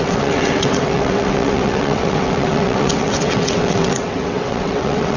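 Paper wrapper of a butter stick crinkling as it is peeled off by hand, in a short rustle about a second in and a cluster of crackles around three to four seconds in. A steady low hum runs underneath.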